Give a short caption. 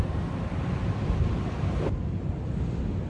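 Wind gusting on the microphone over a steady rush of surf breaking on the beach below.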